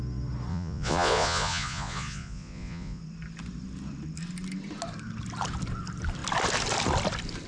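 Small hooked bass splashing and sloshing at the surface beside the boat as it is reeled in, with a few separate splashes.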